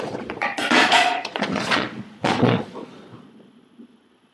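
Rustling and knocking of a person moving about at a desk and getting up from it, loudest about a second in and again near the middle, then fading to quiet.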